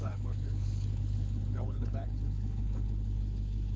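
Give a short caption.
Dodge Challenger Hellcat Redeye's supercharged 6.2-litre HEMI V8 idling steadily, a deep, even hum.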